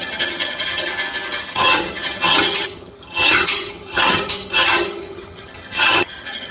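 Metal tubing of a brazed bicycle rack being worked by hand with an abrasive: a quiet steady scraping, then about nine separate strokes with a faint ringing tone from the tube, stopping shortly before the end.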